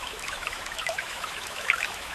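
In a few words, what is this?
creek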